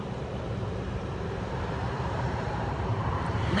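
A low, steady engine rumble in the background, swelling a little toward the end. A woman begins speaking just before the end.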